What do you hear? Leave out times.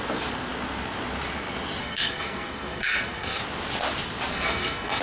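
Handling noise.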